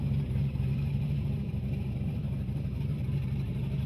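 Turbocharged fourth-generation Chevrolet Camaro SS race car's V8 idling loud and steady as the car creeps forward.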